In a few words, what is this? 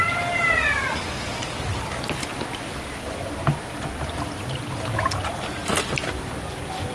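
animal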